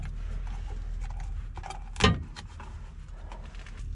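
Small clicks and rustles of a knife and hands working the tape off a wiring harness, with one louder noise about two seconds in, over a steady low hum.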